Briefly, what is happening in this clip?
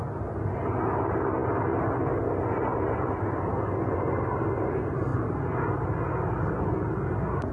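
Erickson S-64 Air-Crane helitanker in flight, its main rotor and turbine engines running steadily.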